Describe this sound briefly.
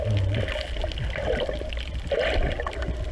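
Underwater sound picked up through a waterproof camera housing: a steady watery hum, broken by scattered sharp knocks and scrapes as a metal-tipped pole probes into a hole in the reef rock.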